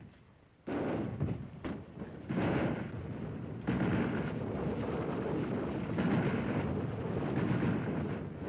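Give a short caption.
Battle gunfire.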